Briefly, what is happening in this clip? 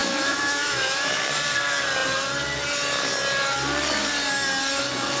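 Glow-fuel (nitro) engine and rotor of an Outrage Velocity RC helicopter, running hard through 3D aerobatics. Its engine note wavers up and down constantly as the rotor is loaded and unloaded in the manoeuvres.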